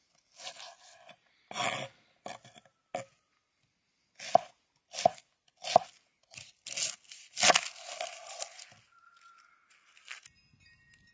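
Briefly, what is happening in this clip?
Hammered-steel chef's knife slicing onion and raw meat on a wooden cutting board: sharp, irregular cutting strokes with the blade knocking against the board, in short runs with pauses between.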